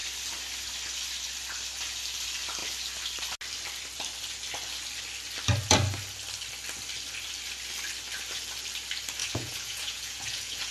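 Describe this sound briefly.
Fish frying in hot oil in a pan: a steady sizzle, broken by a few short knocks.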